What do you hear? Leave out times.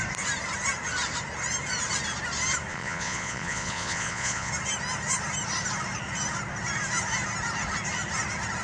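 Large flocks of geese flying overhead, many honking at once in a dense, continuous chorus.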